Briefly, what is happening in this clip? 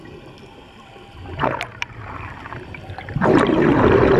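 A scuba diver breathing through a regulator underwater.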